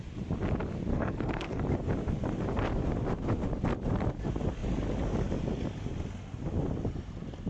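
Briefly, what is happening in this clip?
Strong lodos wind gusting over the microphone, a loud buffeting rumble.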